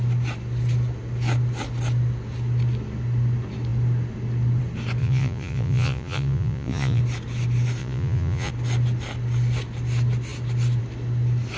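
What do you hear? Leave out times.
Graphite pencil scratching on sketchbook paper in quick back-and-forth strokes while loose circles are sketched.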